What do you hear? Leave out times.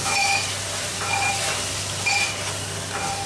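Boiled chickpeas being stirred into a sizzling masala in an aluminium pot with a steel spoon. A steady sizzle runs under repeated short scrapes and a few knocks of the spoon against the pot.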